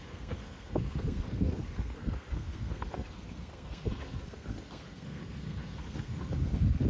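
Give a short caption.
Gusty wind buffeting the microphone.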